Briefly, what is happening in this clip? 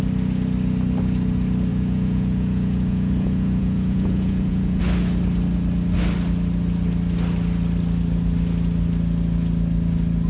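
Rear-mounted engine of a Stagecoach London bus heard from inside the passenger saloon, running loud with a steady drone.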